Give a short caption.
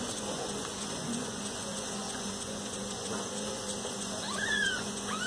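Newborn kitten mewing faintly.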